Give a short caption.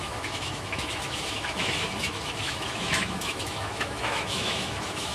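Bamboo wok brush and wooden scraper scrubbing the inside of a large metal wok, swishing and sloshing dirty water around it in many short, irregular strokes.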